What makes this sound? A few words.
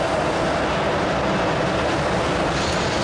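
jet engine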